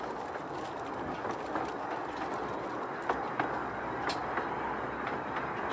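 Wheels of a 15-inch-gauge railway coach rolling over pointwork: a steady rumble broken by sharp, irregular clicks as the wheels cross rail joints and crossings, coming more often in the second half.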